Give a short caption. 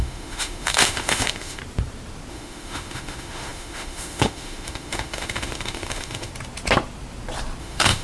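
Paper rustling and crinkling as hands flip through and flex small tear-off paper ticket pads.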